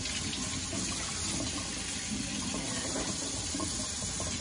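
Kitchen faucet running steadily into a stainless steel sink, the stream splashing over hands being rubbed and rinsed under it.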